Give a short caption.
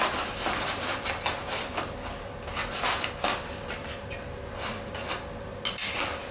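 Newspaper wrapping paper crinkling and rustling in irregular bursts as the bouquet's base is handled and tied with string.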